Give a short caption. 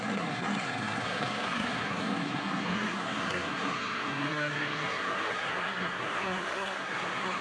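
Mini modified pulling tractor's V8 engine running at high revs under load as it drags the weight-transfer sled.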